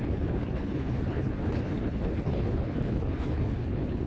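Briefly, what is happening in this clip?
Steady wind rush on the camera microphone over a BMW R1150R's flat-twin engine running at a steady road speed.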